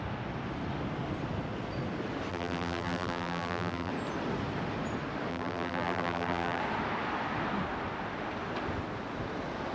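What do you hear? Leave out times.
City road traffic: a steady rush of motor vehicles and road noise.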